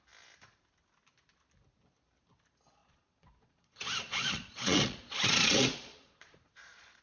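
Cordless drill driving a screw up into a ceiling panel, its motor running in three short bursts about three and a half to five and a half seconds in, the last the loudest.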